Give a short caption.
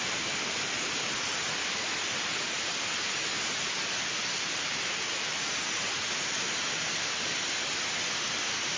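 Air blasting out of the open drain cock of a locomotive's centrifugal dust collector, a loud steady hiss carrying water mist as the collector is drained.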